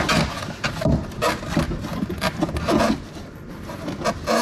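Cardboard subscription box being closed: the lid flap scraping and rubbing against the box, with several separate short knocks and scrapes, the sharpest about a second in and again about three seconds in.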